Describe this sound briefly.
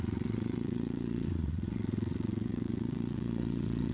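Motorcycle engine running under way, its note wavering as the throttle is opened and closed.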